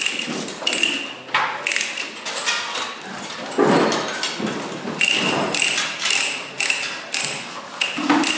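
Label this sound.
pipe tools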